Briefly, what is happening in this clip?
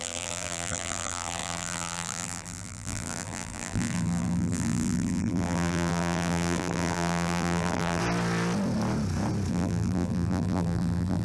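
ATV engines revving hard in a run of rising and falling throttle blips.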